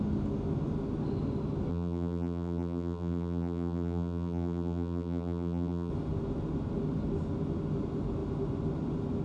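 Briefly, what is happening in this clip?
Cabin noise of a Boeing 737-500 taxiing, its CFM56 jet engines running at low taxi thrust: a steady rumble with a constant hum.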